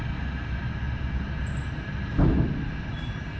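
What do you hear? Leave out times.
Aircraft engines running steadily: a high whine held over a low rumble.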